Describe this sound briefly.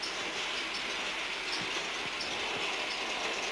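A large spoked wheel turned steadily by hand on a crank, its wooden and metal mechanism rattling and clicking with irregular knocks.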